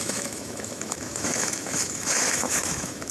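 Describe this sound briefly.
Dry twigs snapped off bare bushes by hand for kindling: three sharp cracks.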